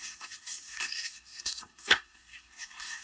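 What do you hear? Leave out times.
Thin printed ephemera paper sheets rustling and crinkling as they are leafed through by hand, in short scattered strokes.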